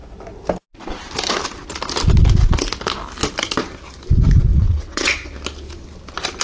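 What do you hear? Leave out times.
Plastic packaging crinkling and tearing as small plastic dollhouse toy pieces are unwrapped and handled, with many light clicks and taps.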